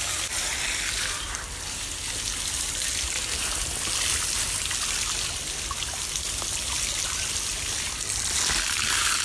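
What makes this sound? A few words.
garden hose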